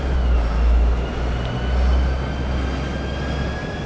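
Longboard wheels rolling over city asphalt: a steady rolling rumble with road noise, whose deepest part drops away near the end.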